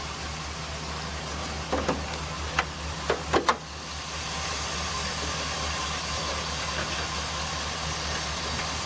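2005 Chevy Express G2500 van's V8 idling steadily with the hood up; the engine has a P0300 random cylinder misfire code and runs rough. A few short knocks and clatters sound between about one and a half and three and a half seconds in.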